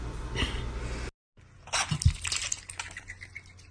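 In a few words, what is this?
cat drinking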